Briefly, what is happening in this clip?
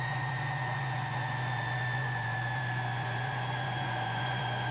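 Tupolev Tu-134's Soloviev D-30 turbofan jet engines heard from inside the cabin.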